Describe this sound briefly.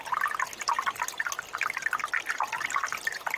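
Shallow mountain stream trickling over rocks: a steady, busy babble of small splashes and drips.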